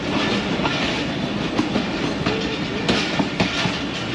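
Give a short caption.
Passenger train running through a station yard, its coach wheels clattering over rail joints and points in a steady run of irregular clicks and knocks over the rolling rumble.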